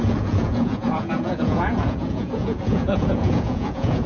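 A large plastic bag rustling and scraping as it is pulled down from overhead and handled, in an uneven run of crinkling and rubbing, with voices in the background.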